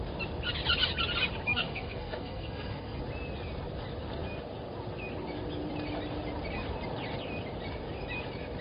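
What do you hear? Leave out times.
Bush ambience: birds calling in several short chattering bursts.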